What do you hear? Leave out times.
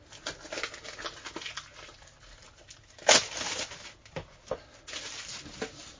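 Plastic wrapping crinkling and tearing as a sealed package is pulled open by hand.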